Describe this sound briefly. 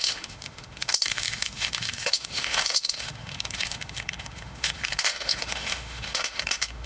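River snails poured from a plastic bucket into a glass tank.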